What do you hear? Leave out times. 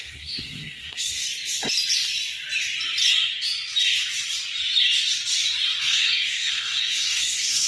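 A flock of budgerigars chirping and chattering together, a dense, continuous chorus of many overlapping high chirps.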